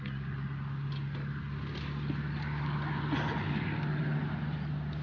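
Motorcycle engine running at a steady speed: an even low hum under a haze of road and wind noise.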